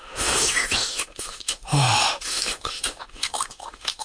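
A person chewing a mouthful of tteokbokki close to the microphone, with wet mouth smacks and clicks, and a short falling vocal sound about two seconds in.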